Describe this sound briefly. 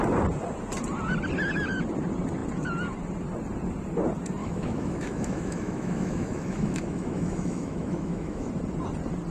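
Wind rushing over the microphone of a camera on a moving e-bike.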